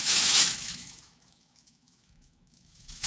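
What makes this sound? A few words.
plastic bag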